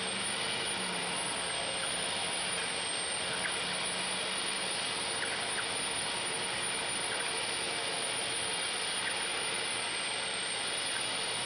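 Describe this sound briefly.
Steady drone of distant machinery over a constant hiss, with a thin high whine throughout and a few faint clicks.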